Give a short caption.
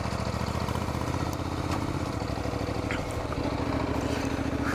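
Honda NC700X's 670 cc parallel-twin engine running at a steady pace as the motorcycle rides along a gravel road.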